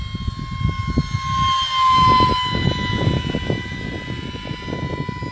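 Electric ducted-fan motor of a mini MiG-15 RC jet whining steadily in flight. The whine swells about one and a half seconds in and dips slightly in pitch as the plane passes, over a gusty low rumble on the microphone.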